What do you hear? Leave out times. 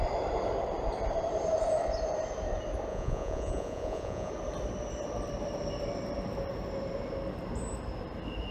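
A Seibu Railway electric train passes close and draws away.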